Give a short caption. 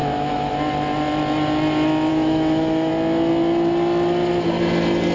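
1972 Triumph GT6 race car's straight-six engine heard from inside the cockpit under hard racing use.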